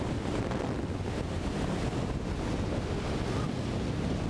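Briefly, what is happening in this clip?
Wind rushing over the camera microphone as a parachutist flies a canopy down toward landing.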